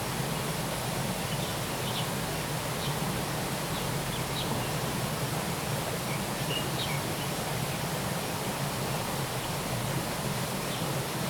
The sound of water, Bird calls, Bird and Stream, Chicken calls
Zoom H2n MS+XY